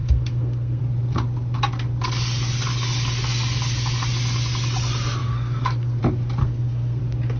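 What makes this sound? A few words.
faucet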